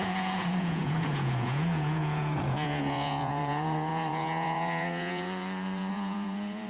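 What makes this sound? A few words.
rally car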